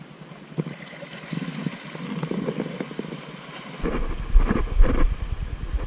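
Handling noise from a camera carried over wet shoreline rocks: scattered small knocks, then from about halfway a low rumble with several sharp knocks and bumps.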